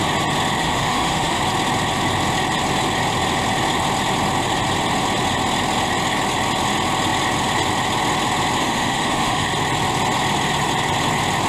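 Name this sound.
truck engine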